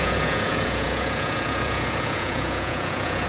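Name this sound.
tractor engine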